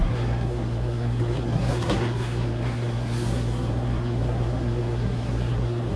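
A steady low hum, with a brief low thump just after the start and a few faint soft noises later on.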